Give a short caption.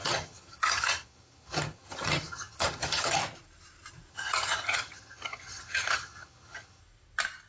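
Hands handling toy play-food pieces, giving irregular taps, clicks and knocks as the pieces are picked up and set down.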